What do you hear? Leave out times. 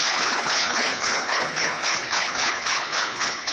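Audience applauding.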